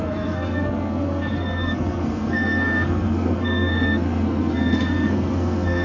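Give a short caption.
Volvo wheeled excavator's diesel engine running, with hydraulic whine gliding up and down in pitch as the boom and bucket move.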